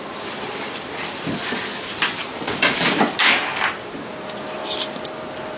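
Cat scrabbling in and against a fabric pop-up play tunnel: nylon rustling and scattered taps, with a sharp knock about three seconds in and a smaller one near the end.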